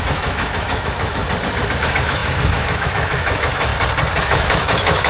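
Diesel locomotive engine approaching at the head of an express train, working under load up a gradient: a steady low rumble with a rhythmic beat that grows slightly louder near the end.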